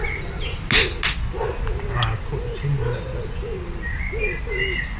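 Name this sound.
golf club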